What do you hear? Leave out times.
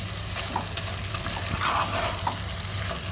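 A spatula stirring thick chicken masala in a nonstick pot on the heat, with irregular taps and scrapes against the pan over a soft frying sizzle and a steady low hum.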